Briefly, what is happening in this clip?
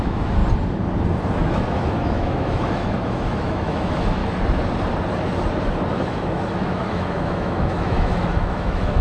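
Heavy diesel earthmoving machinery working: crawler bulldozer engines running under load with a steady rumble and an irregular clatter.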